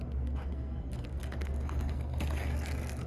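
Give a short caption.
Rustling and scattered light clicks of items being handled at a shop counter.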